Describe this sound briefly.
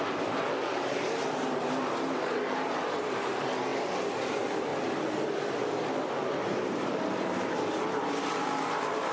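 A field of dirt-track modified race cars running at speed around the oval, their V8 engines making a loud, steady, continuous drone.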